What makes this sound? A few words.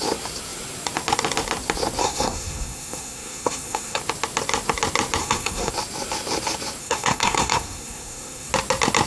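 cup tapping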